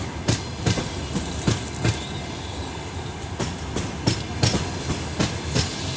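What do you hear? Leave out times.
Passenger train coaches rolling past as the train pulls out, with a steady rumble of wheels on rails and a regular clickety-clack as the wheels cross rail joints.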